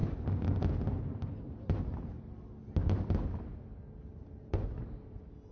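Aerial firework shells bursting in a quick series of sharp booms, about eight in all, with a rolling rumble between them; the bursts come further apart in the last few seconds.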